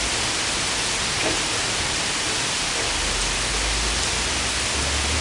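Steady rain falling on trees and leaves, a continuous even hiss.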